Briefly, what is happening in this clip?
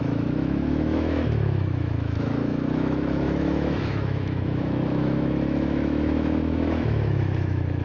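Honda Forza 300 scooter's single-cylinder engine and exhaust heard while riding.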